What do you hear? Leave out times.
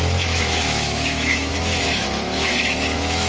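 A '328' two-stroke backpack brush cutter running at high speed as its blade cuts through tall, dense grass and weeds. Its engine pitch wavers up and down as the load changes.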